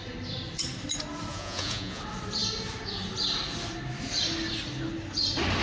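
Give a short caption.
Engine bearing shells and caps being handled.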